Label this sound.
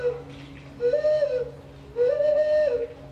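whistle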